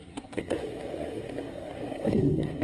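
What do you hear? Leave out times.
Skateboard wheels rolling over concrete, growing louder as the board comes closer.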